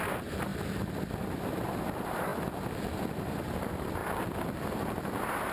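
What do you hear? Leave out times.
Quadcopter's four Emax 2822 brushless motors spinning 8x4.5 propellers in flight, a steady hum heard from the onboard camera, with wind rushing over the microphone.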